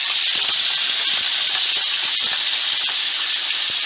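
Raw chicken wings sizzling in hot sesame oil with ginger slices in a steel frying pan: a loud, steady hiss with scattered crackles as they are stirred with a spatula.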